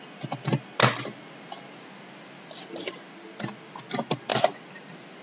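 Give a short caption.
Computer keyboard keys being typed and a mouse clicking in short, irregular clusters over a faint steady hiss.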